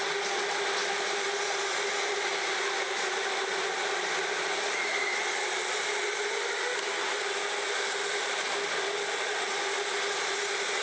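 Electric go-karts lapping an indoor track: a steady electric whine over a continuous rushing noise, the whine rising slightly in pitch near the end.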